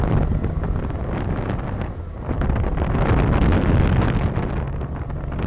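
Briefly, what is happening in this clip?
Wind buffeting the microphone over the low rumble of a car driving along a road.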